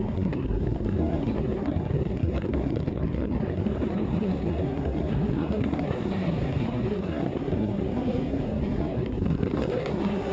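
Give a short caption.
Freefall wind rushing over the camera microphone: a loud, steady, low rush of air with no break.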